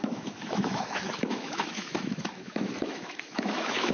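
Shallow river water splashing and running over stones as hands work in the streambed, with scattered sharp knocks throughout. The splashing gets louder about three and a half seconds in.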